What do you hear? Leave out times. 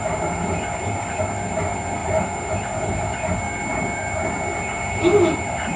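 Anet A8 3D printer running a print: a steady fan hum under the stepper motors' whine.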